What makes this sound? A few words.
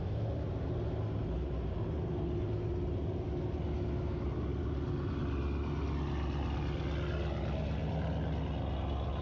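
car engine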